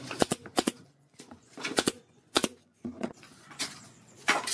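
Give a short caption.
Wooden strips and tools knocking and clattering on a wooden workbench as they are handled and set down.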